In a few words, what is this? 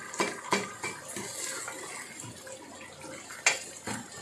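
stirring spoon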